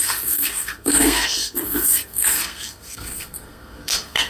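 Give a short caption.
Fingers rubbing lemon zest into granulated sugar in a stainless steel bowl: a gritty, scratchy rustle of sugar crystals.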